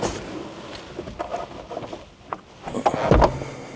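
A single sharp thump a little over three seconds in, over faint background noise and a few light clicks.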